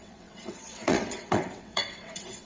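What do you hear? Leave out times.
Chopsticks clicking and scraping against plates and bowls during a meal.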